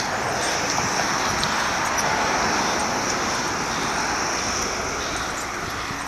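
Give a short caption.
Steady rush of wind over the microphone of a phone filming from a moving bicycle, mixed with the noise of city street traffic.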